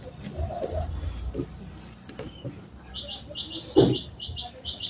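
Wet squishing of a hand kneading rice into oily mutton curry on a plate, then a louder wet mouth smack about four seconds in as a handful is eaten. A rapid series of short high chirps runs in the background through the last two seconds.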